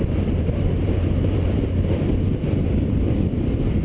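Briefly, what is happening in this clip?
Motorcycle engine running at steady town speed, heard from the bike itself with road and wind noise.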